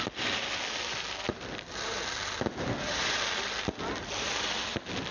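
Fireworks going off in a dense barrage: a continuous crackling and hissing of many rockets, with sharp bangs scattered throughout.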